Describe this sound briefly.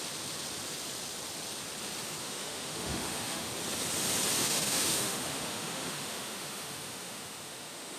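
Sea waves breaking and surging around a rocky headland.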